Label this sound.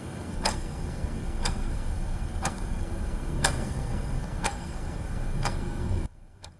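clock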